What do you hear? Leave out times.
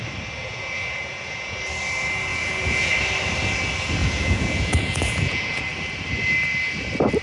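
Jet airliner engines running.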